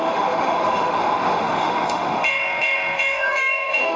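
A train horn sounds a held chord of several steady tones. About two and a half seconds in it gives way to a railroad crossing bell ringing about three times a second, and the horn chord comes back near the end. Both are heard as playback through a tablet's speaker.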